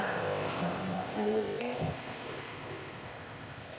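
McLaren Senna's twin-turbo V8 accelerating hard away from the kerb, its pitch rising for about two seconds, then dropping and fading as the car pulls away down the street.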